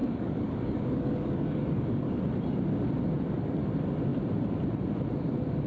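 Steady low rumble of an Airbus A320's cabin on final approach, from its IAE V2500 turbofans and the airflow over the wing, heard from inside the cabin. A faint steady tone sits above the rumble.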